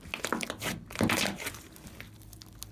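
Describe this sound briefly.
Glossy slime worked by hand, pressed, stretched and folded, giving sticky crackling and popping.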